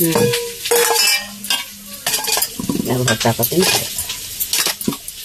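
Aluminium cooking pots, bowls and a metal ladle knocking and clinking as they are handled, about ten separate sharp knocks.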